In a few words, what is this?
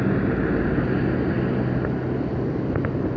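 helicopter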